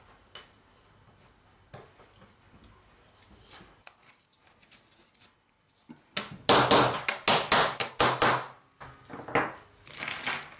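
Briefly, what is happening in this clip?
Thin wooden kumiko strips and wooden jigs knocked and set down on a wooden workbench: scattered light wooden taps.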